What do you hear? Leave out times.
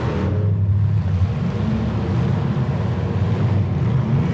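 Engines of several demolition-derby trucks running hard and revving, rising and falling in pitch without a break.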